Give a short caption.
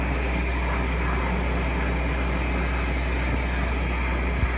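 Compact vacuum excavator running steadily at full suction, a loud even hum and rush as soil is drawn up through the hand-held suction pipe.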